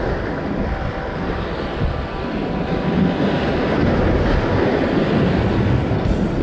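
Sea waves surging and washing over shoreline rocks, white water foaming, with a few louder hissing swells near the end. Wind buffets the microphone.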